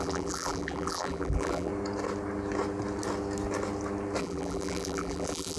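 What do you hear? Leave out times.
Close-up eating sounds: crisp crunching bites and chewing of raw cucumber and lettuce, in irregular clusters, over a steady low hum.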